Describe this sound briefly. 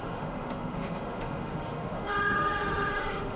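Steady traffic noise.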